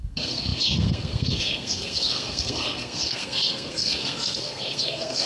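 Small birds chirping: repeated short, high chirps, about two or three a second, starting suddenly just after the beginning. Two dull low thumps come about a second in.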